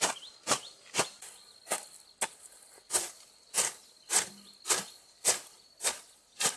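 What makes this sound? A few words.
tool strikes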